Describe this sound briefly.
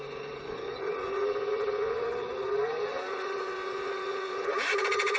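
Motorcycle engine sound played from a loudspeaker: it rises and falls in pitch as if being cranked and revved, settles to a steady note.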